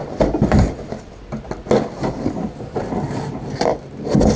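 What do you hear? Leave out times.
Cardboard shipping box being opened by hand: tape slit and pulled, flaps scraped back, with irregular clicks, scraping and rustling of cardboard and packaging.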